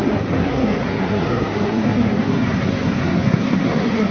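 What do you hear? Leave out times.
An Elgin ESS-1448 decanter centrifuge and its solids discharge screw conveyor running, a loud, steady machine hum with several held tones.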